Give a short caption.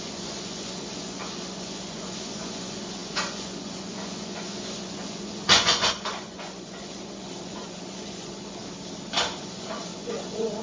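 Beef and vegetable stir-fry sizzling in a frying pan as a utensil stirs it.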